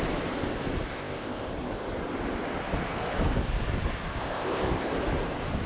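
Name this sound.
surf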